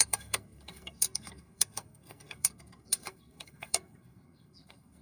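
Sharp metallic clicks, several a second and irregular, from vise-grip locking pliers and a hand working the seized clutch adjustment on a Mitsubishi Canter's clutch release cylinder pushrod to free it. The clicks thin out after about four seconds.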